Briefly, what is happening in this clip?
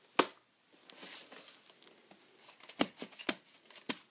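VHS cassettes and their plastic clamshell cases being handled, opened and set down on a wooden floor: irregular clicks, knocks and rustling throughout.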